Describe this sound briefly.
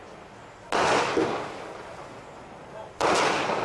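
Standard Fireworks 117-shot single-ignition firework cake firing shot after shot.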